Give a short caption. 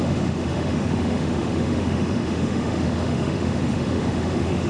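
Airliner cabin noise in flight: the jet engines and rushing air make a steady, deep, even noise inside the passenger cabin.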